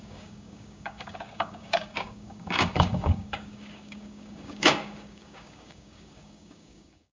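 Knocks and bangs over a steady low hum: a run of sharp knocks from about a second in, a heavier cluster around three seconds and a single loud bang near five seconds. Then the sound cuts off suddenly.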